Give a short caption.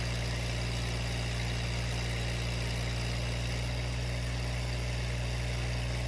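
Massey Ferguson GC1723E sub-compact tractor's three-cylinder diesel engine running steadily at an even throttle while its backhoe is worked.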